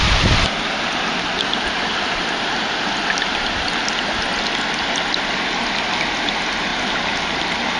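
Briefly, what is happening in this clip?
Shallow river running over stones.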